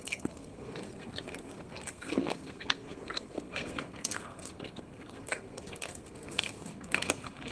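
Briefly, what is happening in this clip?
A person chewing and biting into momos dipped in red chutney: many short, irregular mouth clicks and chewing sounds.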